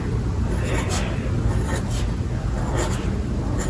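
Sharpie felt-tip marker dabbing dots onto a sheet of paper on a wooden desk: a series of faint, short taps, about six of them.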